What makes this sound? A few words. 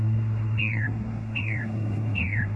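road traffic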